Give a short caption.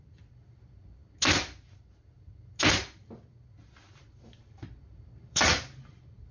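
Pneumatic upholstery staple gun firing staples one at a time to fasten a vinyl seat cover.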